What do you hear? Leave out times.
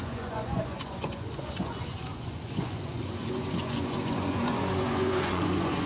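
Egg frying in hot oil in a large steel wok: a steady crackling sizzle with scattered sharp pops and light clicks from a metal spatula.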